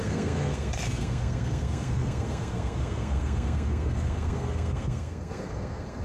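Street food stall ambience: a steady low hum with a couple of sharp metal clicks, one about half a second in and one near the end.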